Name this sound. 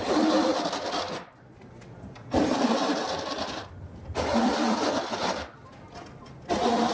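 cordless drill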